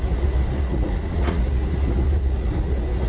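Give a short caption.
A moving passenger train heard from inside the carriage: a steady low rumble, with sharp clacks here and there as the wheels cross rail joints.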